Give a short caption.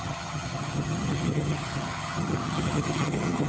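Jet engines of a Thai Lion Air Boeing 737 running on the ground, a loud steady rumble.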